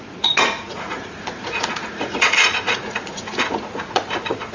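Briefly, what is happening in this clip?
Small clicks, taps and clinks of a circuit board and metal helping-hands clamp being handled while a capacitor is desoldered.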